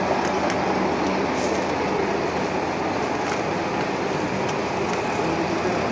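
Metal-turning lathe and shop machinery running steadily: a loud, even mechanical noise with a low hum underneath.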